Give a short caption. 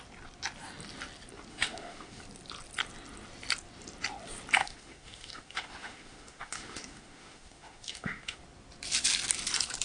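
Close-miked eating of raw beef bibimmyeon: wet chewing with many crisp crunches and clicks of biting.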